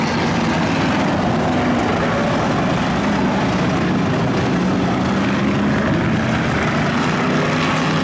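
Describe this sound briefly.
Many V8 race-car engines running together in a pack, a loud continuous drone whose pitch keeps swelling and dipping as the cars rev and lift.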